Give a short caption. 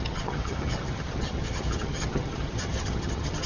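Sharpie permanent marker stroking on drawing paper: a faint series of many short, quick scratchy strokes as lines and shading are inked.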